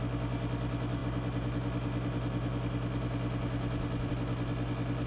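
Gas furnace's draft inducer motor running with a steady hum before the burners light, the furnace partway through its start-up sequence.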